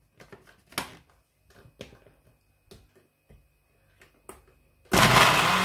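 Plastic lid of an electric grinder jar handled and pressed into place with a few light clicks and knocks. About four and a half seconds in, the grinder motor starts suddenly and runs loudly and steadily, grinding chunks of fresh coconut, coriander and green chilli with a little water into chutney.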